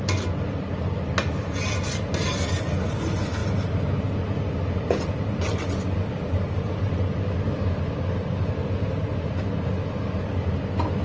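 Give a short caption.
Metal spoon stirring and scraping chickpea curry in an aluminium pot.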